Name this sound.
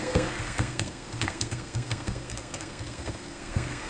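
keyboard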